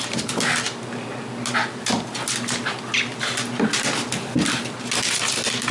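A Scottish terrier and a cat scuffle on a hardwood floor, with claws clicking and skittering in quick, irregular bursts. A short animal vocal sound comes about four and a half seconds in.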